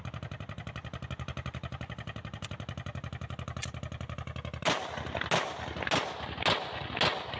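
Five pistol shots from a Pakistani-made TT 30 bore (7.62×25mm Tokarev) pistol, fired in quick succession about half a second apart, starting a little past halfway. An engine idles steadily in the background throughout.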